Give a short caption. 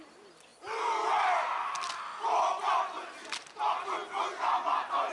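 A rugby team performing a haka.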